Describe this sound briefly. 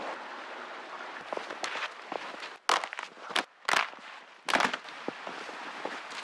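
Dead branches cracking and snapping as they are broken off a tree by hand.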